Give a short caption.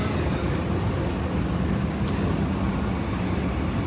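Steady low rumble of airport apron noise (aircraft and ground-service vehicles) heard from inside the terminal through the window glass.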